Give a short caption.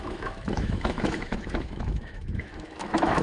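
Mountain bike riding over rock and dirt trail, heard from a camera mounted on its handlebars: a rushing noise full of knocks and rattles from the tyres and bike.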